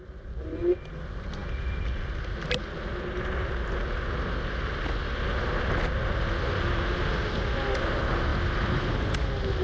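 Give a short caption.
Wind and road rumble from riding a Kugoo G-Booster electric scooter.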